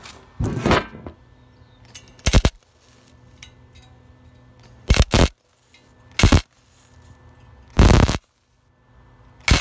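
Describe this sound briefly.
Flux-core wire-feed welder (Lincoln Pro MIG 140) laying short tack welds on a thin dirt-bike muffler, its heat set near the lowest setting.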